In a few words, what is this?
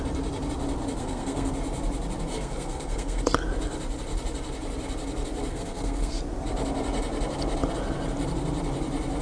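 coloured pencil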